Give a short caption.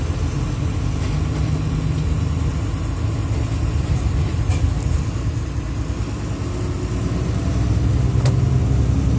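Heavy truck's diesel engine heard from inside the cab while driving, a low rumble that climbs in pitch as it accelerates through the gears.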